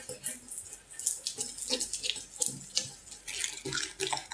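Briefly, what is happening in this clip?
Small wire whisk beating soft cream cheese in a glass mixing bowl.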